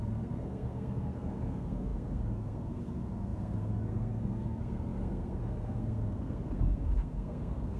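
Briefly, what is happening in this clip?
Steady low road and engine rumble heard inside a moving car's cabin.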